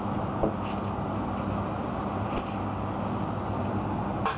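A steady rushing noise with a faint low hum, broken by a few light taps about half a second in, at about one second, around two and a half seconds, and just before the end.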